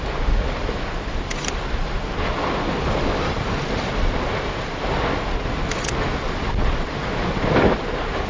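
Strong gusty wind rumbling on the microphone: a deep, steady noise that swells with each gust.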